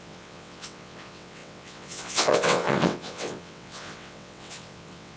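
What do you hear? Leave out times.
Scattered small clicks, taps and dry rustles of dried agapanthus seedheads and their stems being handled and pushed into a flower arrangement.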